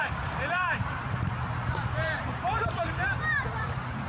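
Short shouted calls from voices around a football pitch, with a few sharp thuds of footballs being struck, the hardest near three seconds in, over a steady low hum.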